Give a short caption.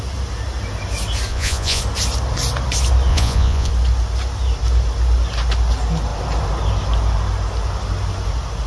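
Dumplings frying in oil in a pan over a charcoal stove, under a steady low rumble.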